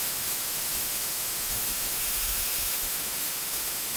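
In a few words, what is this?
hiss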